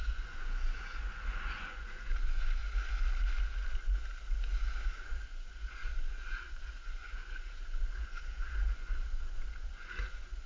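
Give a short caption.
Wind buffeting an action camera's microphone during a ski descent: a heavy, uneven low rumble with a hiss above it. Now and then skis scrape on snow, and a faint steady high tone sits underneath.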